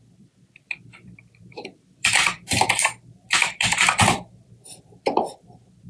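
Typing on a computer keyboard: a quick run of keystrokes about two seconds in, then one more click near the end.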